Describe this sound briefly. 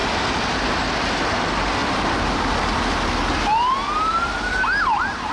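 UK police car sirens.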